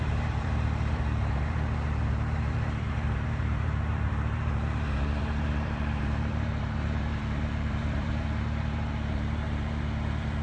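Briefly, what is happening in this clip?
Diesel farm tractor engines working under load while pulling ploughs through a field.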